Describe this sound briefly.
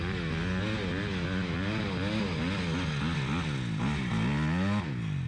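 Off-road dirt bike engines running and revving up and down over and over.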